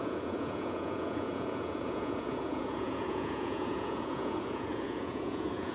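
Handheld butane gas torch burning with a loud, steady rushing noise as its flame is held to charcoal to light it.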